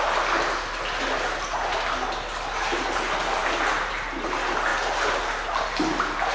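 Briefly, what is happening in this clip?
Pool water splashing and churning in irregular surges as arms sweep back and forth through it at chest height.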